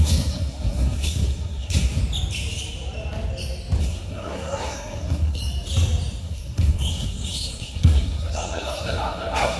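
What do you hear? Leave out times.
A basketball being dribbled on a wooden gym floor, repeated bouncing thuds echoing in a large indoor sports hall, with players calling out to each other.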